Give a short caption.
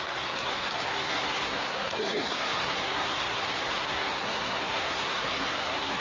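Heavy rain pouring onto the tent fabric, heard from inside as a steady, dense hiss.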